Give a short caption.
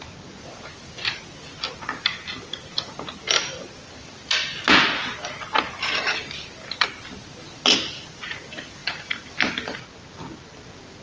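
Small plastic Lego bricks being handled, pressed together and set down on a wooden tabletop: irregular light clicks with a few louder snaps.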